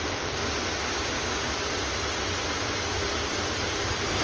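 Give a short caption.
Steady heavy rain, a dense even hiss.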